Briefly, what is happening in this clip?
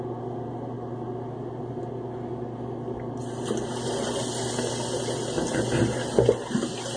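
A steady hum.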